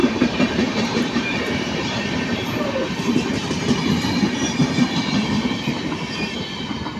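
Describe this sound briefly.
Freight train running past at speed, with a dense, rapid clatter of wheels over the rails.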